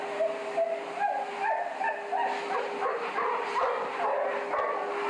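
Basset hound crying out in short, pitched yelps and whines, two or three a second, unhappy at being bathed, over the steady hum of a pet-grooming dryer blower.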